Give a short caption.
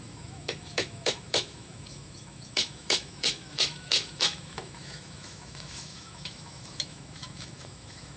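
Hammer blows on a bamboo fence rail, nailing it to its post.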